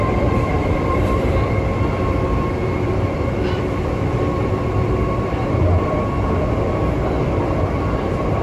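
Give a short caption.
MTR M-train electric multiple unit running, heard from inside the car: a dense rumble of wheels on track under a steady, high whine from the traction equipment, the "ghost howl" this train is known for.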